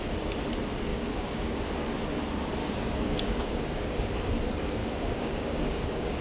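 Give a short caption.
Steady rush of wind and road noise on a chest-mounted action camera while riding a bicycle, with car traffic running alongside.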